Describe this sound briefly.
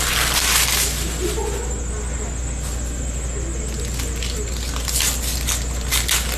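Trading-card hobby packs being handled and torn open.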